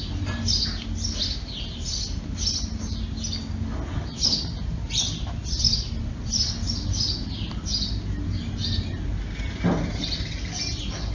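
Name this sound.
bird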